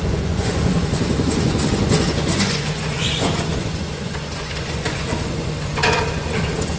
Soundscapes > Urban
recorded from an open window near a construction site in Germany